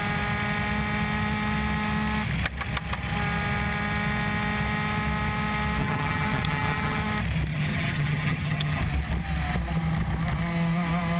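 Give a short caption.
PVP 250 cc two-stroke twin-cylinder superkart engine at racing speed.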